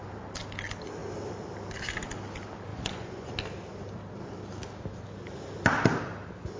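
Eggs being cracked into a plastic mixing bowl: a few light clicks of handling, then one sharper knock about five and a half seconds in as an egg is tapped on the bowl's rim to crack it.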